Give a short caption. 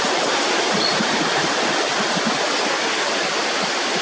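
Steady rushing of wind on the microphone and through the leaves.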